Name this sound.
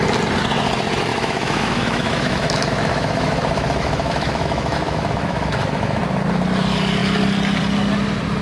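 truck engine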